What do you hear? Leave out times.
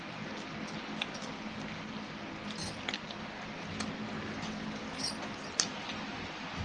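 Fingers mixing rice and curry by hand on a steel plate, giving scattered small clicks and clinks of nails and rings against the metal, over a steady hiss.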